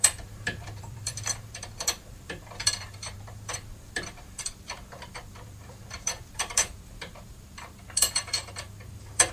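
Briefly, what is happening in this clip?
Ratchet wrench clicking in short, irregular runs as a 19 mm castle nut is run down on its stud, with small metal clinks of the tool against the steering knuckle.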